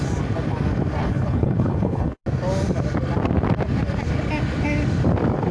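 Wind buffeting the microphone over engine and road noise from a moving motorbike. The sound drops out completely for an instant just under two and a half seconds in.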